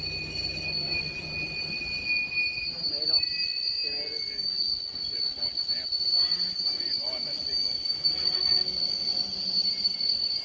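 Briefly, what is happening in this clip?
Freight train's hopper wagons rolling past with the wheels squealing in a steady high-pitched tone over the low rumble of the bogies on the rails.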